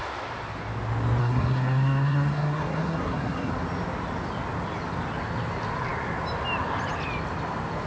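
A distant engine note rises in pitch for about two seconds, starting about half a second in, then settles into a steady low hum over the outdoor background. A few faint bird chirps come near the end.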